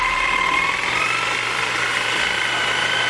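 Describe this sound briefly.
Cordless power saw running as it cuts through PVC pool plumbing.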